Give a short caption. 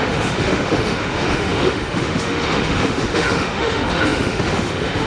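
Steel wheels of a long coal train's hopper wagons rolling past on the track: a steady, loud rumble with the clickety-clack of wheels over the rail, and a few sharp clanks.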